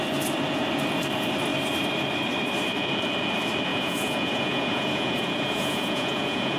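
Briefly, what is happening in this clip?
A steady mechanical drone and hiss with a few held high tones, and faint scattered clicks above it.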